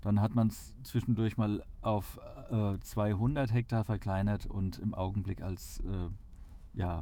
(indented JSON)
{
  "title": "Weetfeld, Hamm, Germany - Closing the round...",
  "date": "2014-11-28 17:56:00",
  "description": "Weetfelder Strasse near the border of the former development plans… currently, it's the archaeologists who are digging here...\nAn der Weetfelder Strasse, nahe der Grenze des ehemaligen Suchraumes…\n“Citizen Association Against the Destruction of the Weetfeld Environment”\n(Bürgergemeinschaft gegen die Zerstörung der Weetfelder Landschaft)",
  "latitude": "51.63",
  "longitude": "7.79",
  "altitude": "72",
  "timezone": "Europe/Berlin"
}